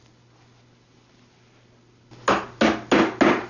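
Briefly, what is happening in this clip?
Rubber mallet knocking plastic scratch guards into the bottom ends of an IKEA Koppang dresser's particleboard legs.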